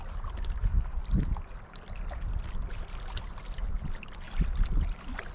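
Wind buffeting the microphone in uneven gusts, with small wind-driven waves lapping against a rocky lakeshore.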